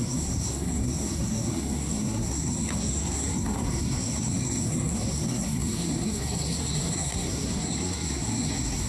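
Outdoor insect ambience: a steady high trill, with a short high chirp repeating about every two-thirds of a second until about five and a half seconds in, over a constant low rumble.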